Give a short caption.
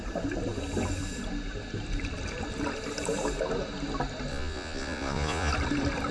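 Scuba diver's exhaled bubbles from an open-circuit regulator, heard underwater: rumbling, gurgling surges that come and go with each breath, with quieter gaps between them.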